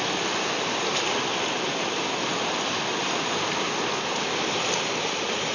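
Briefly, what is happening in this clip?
Steady rushing of a fast-flowing, swollen river, with an even hiss and no separate events.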